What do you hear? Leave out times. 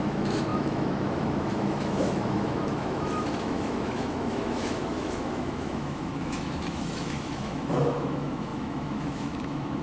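Passenger lift cab in motion.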